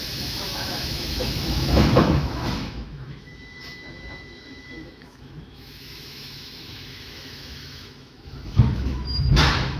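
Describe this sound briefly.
Inside a passenger train carriage as the train pulls away and gathers speed.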